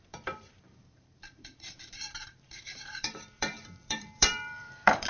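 Table knife scraping butter off a plate and knocking it against a metal frying pan: a run of clinks and scrapes, some with a brief metallic ring, the loudest knocks coming in the last second.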